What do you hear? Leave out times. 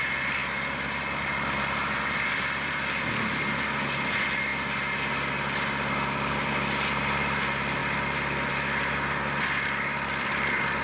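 Lamtrac LTR6125 forestry mulcher's diesel engine running steadily under load while its Denis Cimaf 180D mulching head shreds brush.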